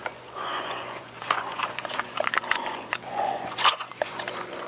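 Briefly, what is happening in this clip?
Irregular clicks, scrapes and rustling from a fishing rod, reel and line being worked by hand while a hooked fish is brought in, over a faint steady hum.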